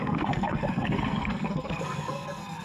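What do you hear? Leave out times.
A scuba diver's exhaled air bubbling out of the regulator and rushing past the underwater camera in long bubbling bursts. Three short lulls between the bursts mark the breaths.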